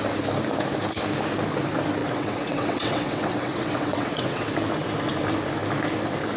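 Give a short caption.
Chicken gravy simmering steadily in a wok, with four sharp clinks of metal tongs against a stainless steel bowl as boiled onion halves are lifted into it.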